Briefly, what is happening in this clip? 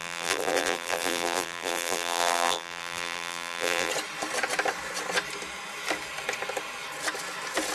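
Hand scraper rasping along a car's underside, stripping softened underseal in irregular runs of short strokes, over the steady hiss of a gas blowtorch heating the underseal.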